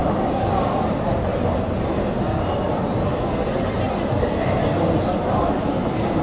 Götgatan, Evening
Götgatan in the middle of the street for World Listening Day 2011.